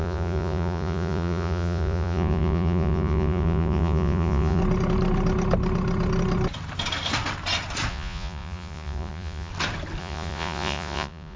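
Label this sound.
outboard motor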